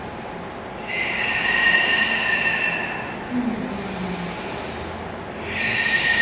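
A person breathing slowly and audibly in a yoga breathing rhythm. There are two long, loud, whistly breaths about four seconds apart, with a shorter, hissier breath between them.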